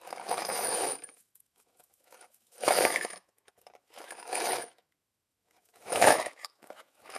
Sound effects > Objects / House appliances
Moving a nail box Recorded with Zoom H2n , edited with RX